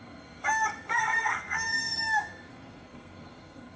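A rooster crowing once: two short notes, then a long held final note that cuts off about two and a half seconds in.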